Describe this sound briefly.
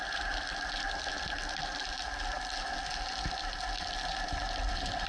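Underwater sound picked up by a diver's camera: a steady mechanical hum holding two pitches, with scattered faint clicks through the water.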